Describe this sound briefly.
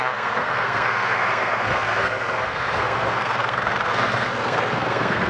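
A pair of helicopters flying a display, their rotor and turbine noise loud and continuous.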